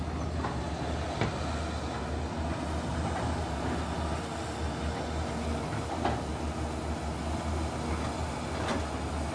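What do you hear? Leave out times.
Caterpillar E200B hydraulic excavators' diesel engines running steadily while digging, with a strong low drone. Now and then a sharp metallic clank cuts through.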